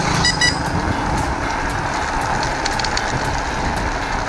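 Wind and road noise from riding a Raze Taurus XT electric scooter, a dense, unsteady rumble. About half a second in come two short, high horn beeps.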